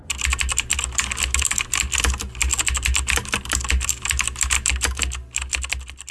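Rapid keyboard typing: a dense run of sharp clicks over a low steady hum, stopping abruptly near the end.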